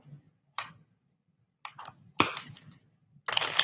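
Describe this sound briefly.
Tarot cards being shuffled and handled: crackly bursts of card noise.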